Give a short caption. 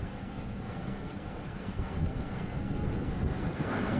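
Strong thunderstorm inflow wind buffeting the microphone and vehicle.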